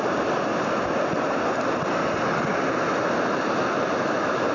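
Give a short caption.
Fast-flowing river water rushing steadily near a waterfall, an even, unbroken sound.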